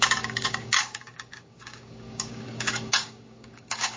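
Quick metallic clicks and rattles from a USGI aluminium AR-15 magazine being assembled by hand, as the follower and spring are fitted into the body, coming in several short clusters.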